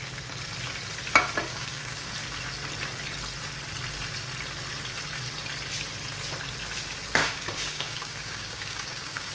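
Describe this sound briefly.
Batter-coated chicken pieces deep-frying in hot oil in a wok: a steady bubbling sizzle.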